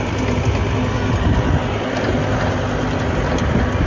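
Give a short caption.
John Deere farm tractor's engine running steadily as it pulls along a dirt track, a continuous low rumble with a steady hum.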